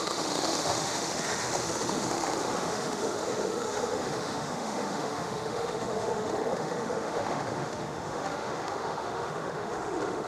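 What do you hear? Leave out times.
Two large-scale model Class 52 'Western' diesel locomotives running past at the head of a train of coaches.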